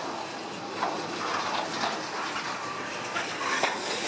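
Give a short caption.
Freight train's bogie hopper wagons passing close by at speed: a steady rumble with the clatter of wheels over the track.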